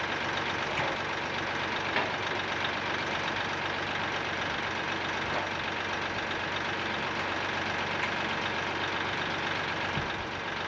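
Engine of the loader holding the log on its pallet forks, idling steadily, with a few light knocks.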